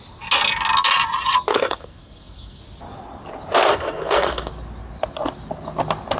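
Small plastic balls clattering into a clear plastic jar-shaped toy car, then a few sharp plastic clicks as the car is handled, and a run of light clicks as its plastic screw-on lid is turned.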